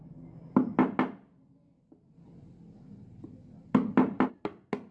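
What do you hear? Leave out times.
Hammer striking a wood-handled chisel, cutting a shallow recess into a mahogany door jamb.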